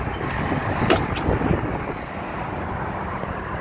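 A 1992 Ford Mustang GT's door latch clicks once, sharply, about a second in as the door is opened, with a fainter click just after, over a steady low background rumble.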